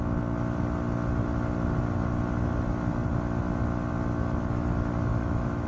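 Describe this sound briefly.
Yamaha XSR 125's single-cylinder four-stroke engine running at road speed through its stock exhaust, heard from the rider's seat.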